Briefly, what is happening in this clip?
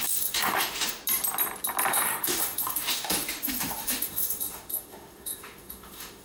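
A dog eating treats off a hardwood floor.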